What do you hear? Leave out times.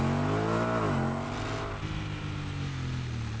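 Honda Rebel 1100's parallel-twin engine through its stock exhaust, revving up and dropping back several times as the bike accelerates and slows.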